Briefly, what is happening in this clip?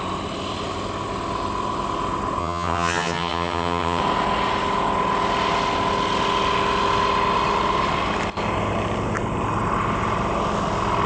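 Van's RV-12 light sport aircraft taxiing past, its Rotax 912 flat-four engine and propeller running steadily at low taxi power. The sound grows louder as the plane comes closest and fades slowly as it moves away.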